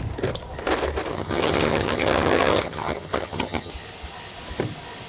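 Work boots knocking and scuffing on a rough, flaking metal mobile-home roof as a man steps and crouches down beside a 2x4 purlin, with a couple of sharp knocks at the start and a longer stretch of scraping a second or two in.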